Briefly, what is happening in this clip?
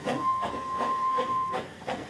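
Narrow-gauge steam locomotive hissing steam.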